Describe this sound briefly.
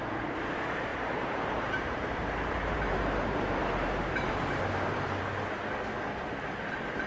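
Wooden levelling rakes dragged and scraping over bare, loose soil: a steady gritty scraping.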